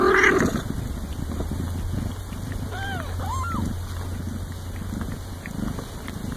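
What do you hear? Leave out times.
Bengal cats purring, a low steady purr from the mother and her nursing kittens.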